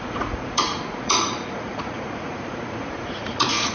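Sharp clicks of a hand tool working the bolt on a motorcycle's front frame mount: two single clicks about half a second in, half a second apart, then a short cluster of clicks near the end.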